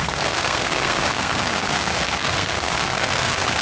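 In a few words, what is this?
rain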